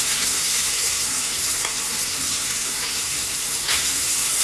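Browned onions and freshly added powdered spices frying in hot oil in a kadhai, a steady sizzling hiss. A single sharp tap about four seconds in.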